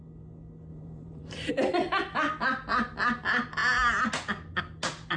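Two women laughing hard together in quick, rhythmic bursts, starting about one and a half seconds in. Two sharp smacks cut through the laughter near the end.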